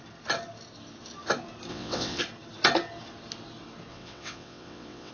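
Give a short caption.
Scattered metallic clicks and knocks, about ten in all, as a multi-tube gas burner is fitted into the firebox of a miniature steam locomotive and coupled to its fittings.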